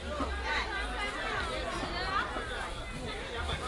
Minsheng St., Hukou Township - vendors selling voice
All kinds of vendors selling voice, walking In the Market